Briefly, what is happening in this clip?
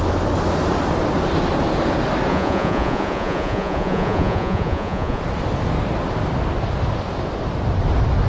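Ocean surf washing up a sand beach, mixed with wind buffeting the microphone.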